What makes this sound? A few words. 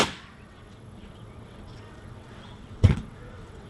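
cordless drill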